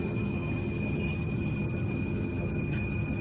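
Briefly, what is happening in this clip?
Bustech CDi double-decker bus heard from inside, idling at a standstill with a steady high whine over a low engine hum.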